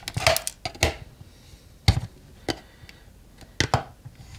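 Metal pry tool levering at the plastic case strip of an external hard-drive enclosure, working its clasps loose: about half a dozen sharp, irregular clicks and knocks of metal on plastic.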